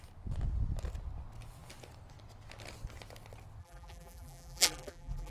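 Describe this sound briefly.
Plastic bag crinkling and being torn open by hand, with scattered sharp crackles and a few low bumps from handling.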